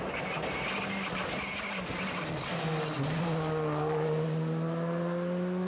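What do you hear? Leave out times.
A Škoda Fabia R5 rally car's turbocharged four-cylinder engine at full throttle. The pitch climbs through each gear and drops at each upshift, several times over. Loud tyre and gravel noise rises as the car passes.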